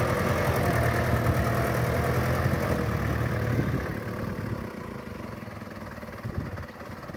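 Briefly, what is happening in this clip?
Engine of an old, loaded light dump truck running as the truck moves along a dirt track.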